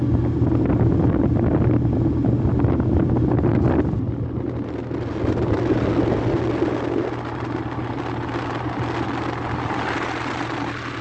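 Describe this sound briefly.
Steady engine hum with road and wind noise from a moving vehicle.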